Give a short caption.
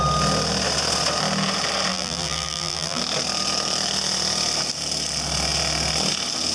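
Cat 299C compact track loader with a Brown Brontosaurus forestry mower head, its diesel engine and hydraulic mower running steadily under load with a high whine over it while it grinds down brush. Its backup alarm beeps in three runs of short, evenly spaced beeps as the machine reverses.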